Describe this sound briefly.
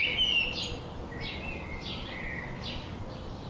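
Songbirds singing.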